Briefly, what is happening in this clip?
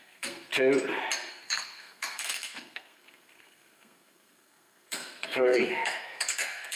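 Torque wrench and socket working a cylinder head nut on a Lambretta RT195 kit: scattered metal clicks and clinks of the ratchet and socket.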